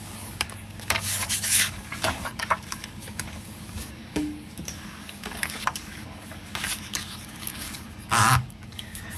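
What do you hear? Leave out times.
Kraft paper envelope being handled and slid on a cutting mat, with scattered sharp taps and scrapes from a scoring tool against a plastic scoring board.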